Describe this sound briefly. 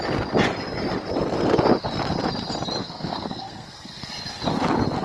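Tracked heavy construction machinery, an excavator and a bulldozer, at work: engine noise with a steady high metallic squeal and many sharp clanks. The loudness swells and falls several times.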